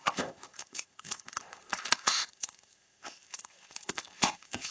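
Cardboard advent-calendar compartment and the small wrapped pack inside it rustling and clicking as fingers work the item out of its door. The sound is a run of irregular sharp clicks and short rustles, loudest about two seconds in.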